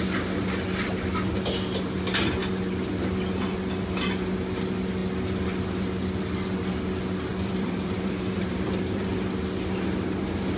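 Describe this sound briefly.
A metal ladle stirring and scraping in a wok.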